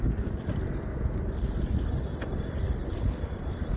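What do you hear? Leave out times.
Ultralight spinning reel being cranked as fast as possible, its gears whirring, as line is taken in on a big pike.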